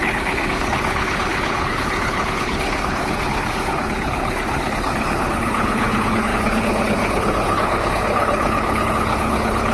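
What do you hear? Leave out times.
Diesel engine of a Case 1107 vibratory soil compactor idling steadily.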